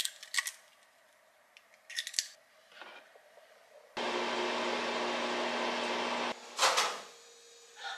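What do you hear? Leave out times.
Scattered light clicks and knocks of food being prepared in a ceramic bowl, including an egg tapped and cracked open.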